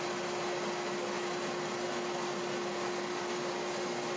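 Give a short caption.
Shop vacuum and belt sander running together while a small wooden box is held against the sanding belt to flush its sides: loud, steady rushing noise with a steady tone underneath.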